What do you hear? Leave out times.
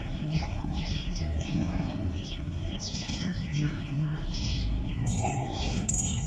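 A busy chorus of small birds chirping continuously, many short overlapping chirps.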